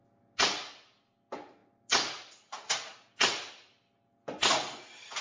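A CO2-powered First Strike FSC carbine conversion firing .68-calibre HP68 rounds: a string of sharp shots, four loud ones about a second apart with weaker pops between, and a weaker last one near the end. The string ends as an HP68 round jams in the breech.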